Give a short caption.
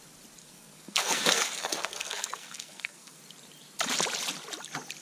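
A hooked bowfin (dogfish) thrashing at the water's surface beside the boat, splashing in three bursts.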